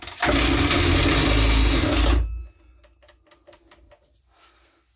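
Spear and Jackson two-stroke petrol trimmer engine, choked, pull-started: it fires and runs loudly for about two seconds, then drops away about two and a half seconds in.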